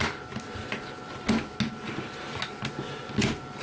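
Hard plastic parts of a transforming robot figure clicking and knocking as its leg is pulled out and worked into a plastic foot-plate add-on: a few separate sharp clicks, the loudest about one and a half seconds in and again near three and a half seconds.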